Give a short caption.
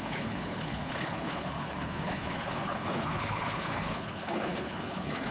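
Truck engine running steadily, heard from inside its cab as it creeps through a corn field during silage harvest.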